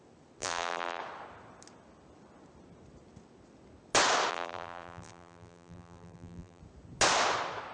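Three shots from a North American Arms Mini five-shot revolver firing .22 Long Rifle, about three and a half and then three seconds apart, each sharp crack ringing out for about a second.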